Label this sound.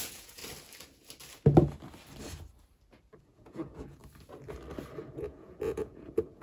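plastic wrap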